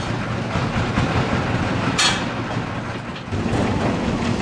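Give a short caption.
Small tractor engines running steadily.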